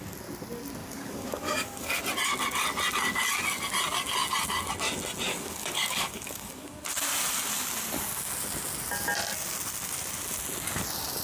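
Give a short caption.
A puda pancake frying in a hot iron pan over a wood fire, with fat spooned onto it.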